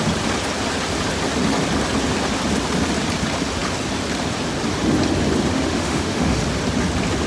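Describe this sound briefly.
Steady rain falling, with low thunder rolling several times.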